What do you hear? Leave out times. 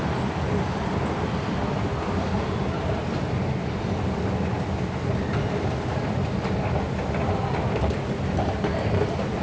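Escalator running, heard from on the moving steps.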